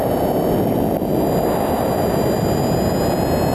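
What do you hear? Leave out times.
Loud, steady wind rush from the airstream of a hang glider in flight buffeting the camera microphone.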